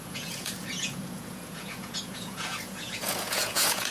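Shredded paper packing rustling as hands lift plastic vials out of a styrofoam shipping box, with a sharp click about half a second in, then a longer rustle near the end that ends in another click.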